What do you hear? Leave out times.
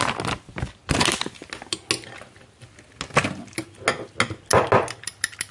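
A metal fork beating eggs in a ceramic bowl.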